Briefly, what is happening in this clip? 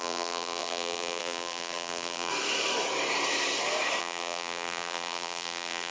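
Steady outdoor background hiss.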